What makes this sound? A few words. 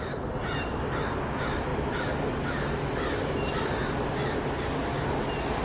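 birds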